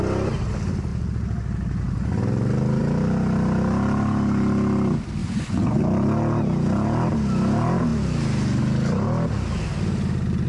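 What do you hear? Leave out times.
Tuned 2022 Can-Am Outlander 650 XMR ATV's V-twin engine revving up and down over and over under load as the quad ploughs through deep mud water, with the water splashing.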